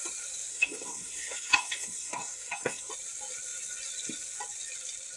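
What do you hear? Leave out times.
Tomatoes and onions sizzling in hot oil in a pressure cooker, with a steady hiss. A steel ladle stirs them, scraping and clicking against the pot over and over.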